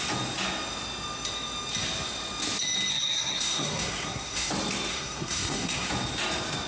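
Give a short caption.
A spiral wire fan guard making machine running.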